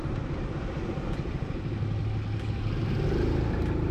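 Suzuki Smash 115 motorcycle's single-cylinder four-stroke engine running while riding, with wind and road rush. The low engine hum grows steadier and a little louder about two seconds in.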